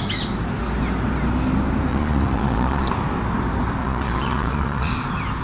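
Rose-ringed parakeets calling with harsh, high screeches: a loud burst of two or three calls right at the start, and another short burst about five seconds in.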